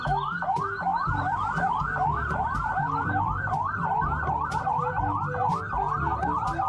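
Police car siren in fast yelp mode, sweeping rapidly up and down about three times a second without pause.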